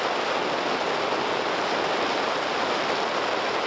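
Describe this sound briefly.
Steady, even rushing cabin noise of a car driving along a snow-covered road, picked up by a dashcam's microphone.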